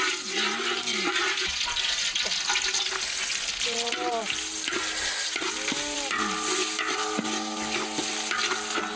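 Sliced chillies, lemongrass and shallots sizzling in hot oil in a metal wok, stirred with a wooden spatula that clacks and scrapes against the pan. Squealing, ringing tones join in over the second half.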